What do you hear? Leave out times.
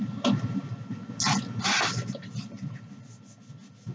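Close-miked mouth sounds of someone chewing a mouthful of cheesy noodles: scattered smacks and clicks.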